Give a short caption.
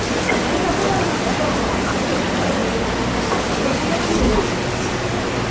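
Busy fish-market ambience: a steady hubbub of background voices and market noise, with a few sharp knocks of a knife on a plastic cutting board as fish are filleted, and water sloshing as fish are rinsed in a basin.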